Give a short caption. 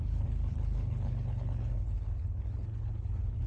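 Side-by-side UTV's engine running steadily while driving, heard from inside its enclosed cab as a loud, deep, even rumble.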